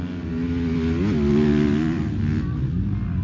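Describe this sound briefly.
Motocross bike engines running on the track, revving up and falling back as the riders work through the course.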